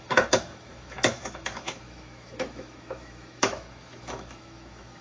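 Irregular light clicks and taps of hard objects being handled, about ten spread over the first four seconds, over a low steady hum.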